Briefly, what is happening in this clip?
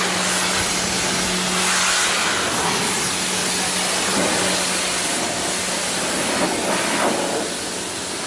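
Pressure washer spraying mud off a car's bodywork: the high-pressure water jet makes a loud, continuous hiss that changes as it sweeps from the bumper to the rear window, over the steady low hum of the machine's motor and pump.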